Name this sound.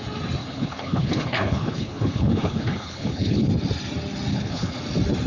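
excavator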